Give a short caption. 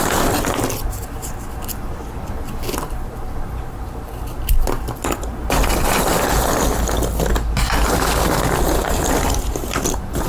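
Loose cardboard jigsaw puzzle pieces rummaged by hand and let fall back into a cardboard box lid: dry clicking and rustling in bursts.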